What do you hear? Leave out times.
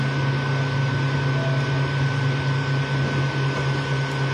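Creality Ender 3 V2 3D printer running mid-print in PLA: its fans and stepper motors make a steady mechanical hum with a constant high tone running through it.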